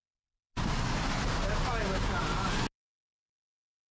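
Loud wind buffeting the camera microphone during a ride, with a voice faint underneath. It starts abruptly about a second in and cuts off suddenly two seconds later.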